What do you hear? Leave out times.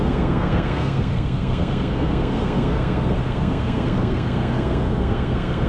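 A vehicle travelling along a road: its engine runs steadily under continuous road noise, with wind rushing over the microphone.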